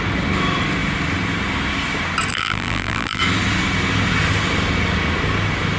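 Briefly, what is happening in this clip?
Steel ladle clinking against a stainless-steel pot while stirring a simmering curry.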